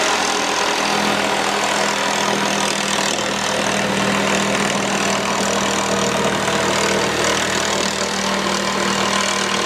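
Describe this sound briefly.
Handheld electric power saw cutting through OSB sheathing.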